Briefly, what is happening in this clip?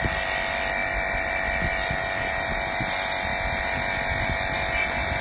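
Wind buffeting the microphone in irregular low gusts, over a faint steady hum.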